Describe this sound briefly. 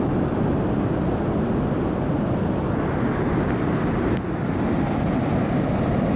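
Loud, steady rush of floodwater pouring through a dam's open spillway gates and churning in the channel below.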